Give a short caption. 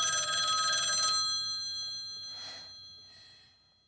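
Corded landline telephone bell ringing.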